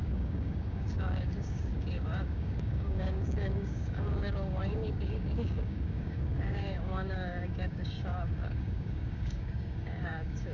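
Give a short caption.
Loud, steady low rumble of road and engine noise inside a moving car's cabin, under a woman's talking.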